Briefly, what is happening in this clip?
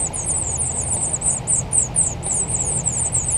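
Nestlings begging in the nest as the parent feeds them: a continuous, high-pitched chorus of rapid, thin cheeping that pulses in loudness.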